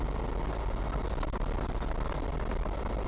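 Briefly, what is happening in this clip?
Engine and running noise of an autocross car heard from inside its cabin, loud and constant.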